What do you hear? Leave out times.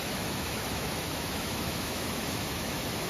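Waterfall: water pouring down over a rock face, a steady, even rush of water.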